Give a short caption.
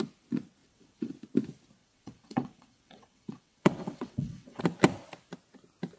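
Irregular clicks, taps and knocks of hands and a tool on the BMW E90's plastic cabin filter housing cover as its screws are taken out, some in quick clusters with short gaps between.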